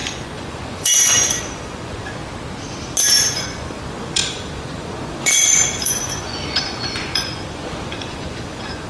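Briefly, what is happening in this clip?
Steel adapter wrenches of an OEM Tools 27178 inner tie rod tool set clinking against each other and against a tie rod as they are picked out and tried on. Each clink rings briefly, bell-like.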